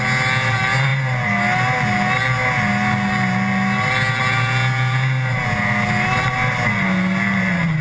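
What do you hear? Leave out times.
Snowmobile engine running hard, heard close up from its hood.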